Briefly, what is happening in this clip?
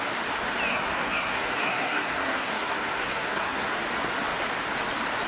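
Steady rushing of a waterfall pouring into a pool.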